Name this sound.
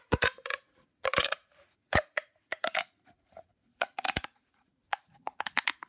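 pop tube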